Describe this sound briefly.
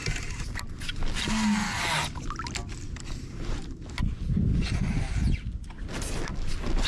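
Baitcasting reel in use: the spool whirs in two longer runs as line is cast out and cranked back in. Several sharp clicks from the reel and rod handling come between them.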